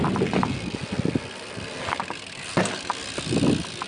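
BMX bike riding on concrete: tyres rolling, with a sharp knock right at the start and another about three seconds in, and scattered light clicks between.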